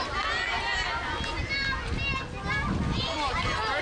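Several voices talking and calling out across the field, over a steady low rumble that swells about three seconds in.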